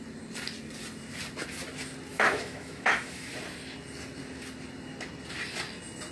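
Kitchen utensils and cookware clattering: two sharp clanks, about two and two and a half seconds in, among lighter clinks, over a faint steady hum that stops about four and a half seconds in.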